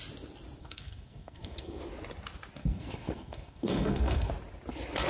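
Footsteps on a debris-strewn floor: faint ticks and a single thump, then louder crunching steps from about three and a half seconds in.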